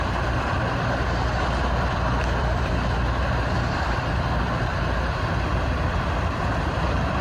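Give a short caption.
Distant fire apparatus running steadily at a house fire, a continuous low rumble under a wide hiss as the ladder truck pumps water through its aerial nozzle.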